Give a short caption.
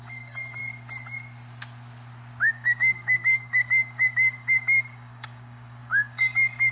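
Cockatiel whistling.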